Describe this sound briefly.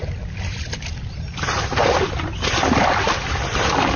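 Splashing and sloshing in shallow muddy water as fish are grabbed by hand from the mud and flap about. The splashing comes in irregular spells with quieter gaps, with a few sharp knocks among them.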